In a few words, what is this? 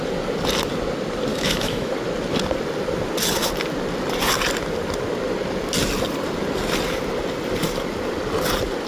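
footsteps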